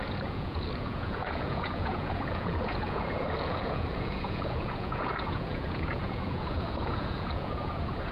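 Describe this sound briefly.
Sea water lapping under a steady low rumble.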